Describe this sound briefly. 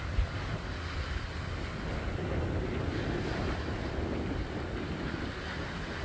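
Wind buffeting the phone microphone in gusts, over the wash of choppy sea and small waves on the shore.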